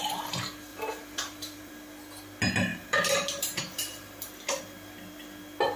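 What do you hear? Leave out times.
Kitchen clatter of utensils and dishes.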